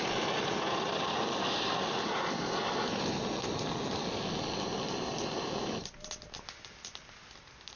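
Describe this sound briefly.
Handheld butane torch: a faint gas hiss.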